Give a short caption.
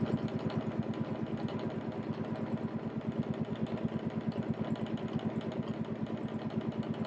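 Boat engine running steadily at a constant speed, heard from on board.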